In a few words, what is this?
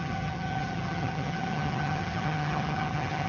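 train horn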